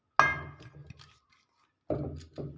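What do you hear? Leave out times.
Stainless-steel bowl and mixer-grinder jar knocking together as chillies and mint are tipped in and the bowl is set down.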